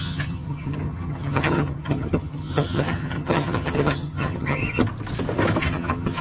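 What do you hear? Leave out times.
A hooked fish thrashing and splashing at the water's surface beside a small boat while the angler cranks a spinning reel. A steady low hum runs underneath, and sharp splashes come irregularly all through.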